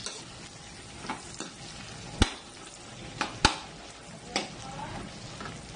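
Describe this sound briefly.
Chopped ginger, onion and garlic sizzling in hot oil in an aluminium wok as they are stirred, with sharp taps of the utensil against the pan.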